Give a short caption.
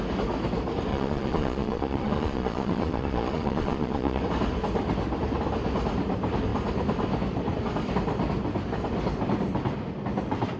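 EF64 1000-series electric locomotive hauling a freight train past: a steady hum builds as it approaches.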